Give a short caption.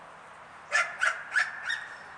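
Dog barking in two quick runs.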